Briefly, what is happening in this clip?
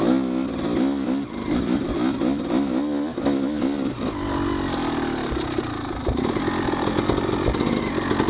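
Yamaha dirt bike engine ridden slowly through tight woods, its pitch rising and falling over and over as the throttle is worked on and off, heard from a camera on the rider's helmet chin. A few sharp knocks stand out.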